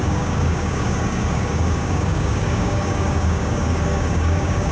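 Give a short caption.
Steady low rumble of a moving road vehicle, engine and road noise together.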